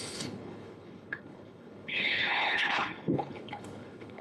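A hiss fades out at the start. About two seconds in comes a loud slurping sip of ice water from a glass, about a second long, followed by a few faint clicks of ice.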